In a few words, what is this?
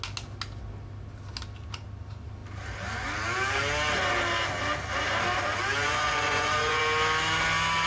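turntable motor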